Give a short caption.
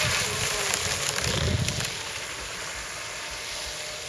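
ProBoat Shockwave radio-controlled speedboat's electric motor running at speed, a steady high whine with the hiss of its spray.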